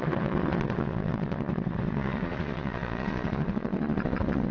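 Boeing CH-47 Chinook's tandem rotors beating in a fast, even rhythm of blade slap, over the steady running of its engines. The slap comes from the blades cutting through the same pocket of disturbed air.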